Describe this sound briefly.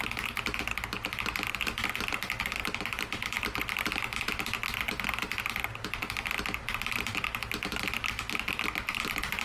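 Continuous fast typing on an IKKI68 Aurora R2 mechanical keyboard with lubed Green Jacket tactile switches, an aluminum plate and ABS double-shot keycaps.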